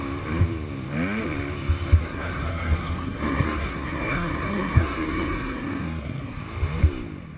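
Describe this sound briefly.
Yamaha YZ250F's single-cylinder four-stroke engine revving up and falling off again and again as the throttle is worked around the track, with scattered sharp knocks and clatter as the bike hits bumps and landings. Rushing noise comes and goes in the faster stretches.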